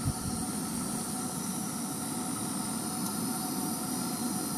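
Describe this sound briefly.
Wind buffeting the camera's microphone: a steady rushing rumble.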